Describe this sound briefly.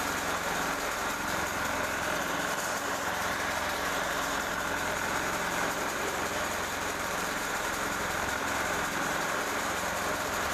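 Engine of a portable bandsaw sawmill running steadily.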